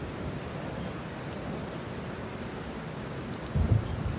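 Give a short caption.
Heavy rain pouring steadily, with thunder rumbling several times through it.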